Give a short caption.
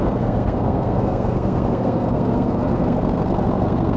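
Boom trike engine running at steady road speed under way, with road and wind rush.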